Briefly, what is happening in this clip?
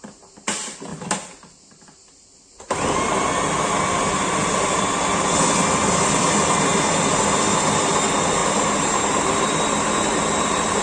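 A few scattered clicks and knocks.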